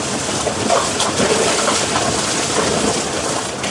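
Maruti Suzuki Alto 800 driving slowly over a rough, unpaved mountain track: a steady noise of the car and its tyres on the rough ground, with a few faint small knocks.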